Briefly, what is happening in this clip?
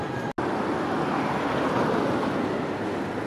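Alstom Citadis Compact tram running on street track: wheels rumbling on the rails under a thin electric whine from its traction drive that slowly falls in pitch as it slows.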